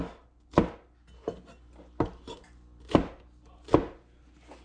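A wide cleaver-style knife chopping peeled pineapple into chunks on a plastic cutting board: about six sharp knocks of the blade hitting the board, roughly one a second, then a short noise near the end.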